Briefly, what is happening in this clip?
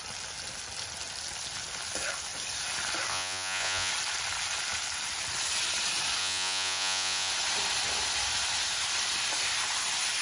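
Sliced onions sizzling in hot oil in an iron kadai, with a spatula scraping and clicking against the pan now and then.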